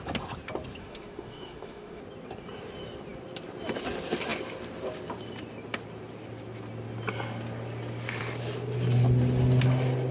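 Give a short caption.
Hands fumbling at a spin-on oil filter under an engine: scattered small clicks and knocks against metal and hoses, with clothing brushing close to the microphone.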